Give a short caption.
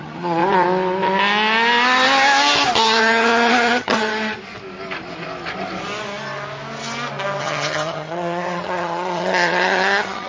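The engine of a supercharged Lotus Exige race car is worked hard on track, its pitch rising and falling through corners, with tyres squealing at times.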